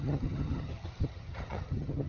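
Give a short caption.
Kintetsu electric train passing close by: wheels rumbling on the rails with a run of rhythmic clatter over the rail joints.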